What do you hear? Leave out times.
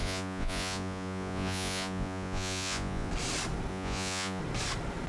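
Brush strokes on a wet oil-painted canvas.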